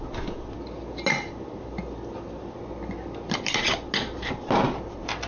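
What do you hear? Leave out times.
Crisp freeze-dried mango slices being picked off a metal sheet pan and dropped into a glass mason jar.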